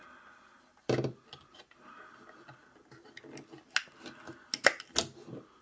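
A plastic shower caddy and its plastic suction-cup hooks being handled: quiet rubbing and rattling with a knock about a second in, and a few sharp plastic clicks near the end, the loudest of them.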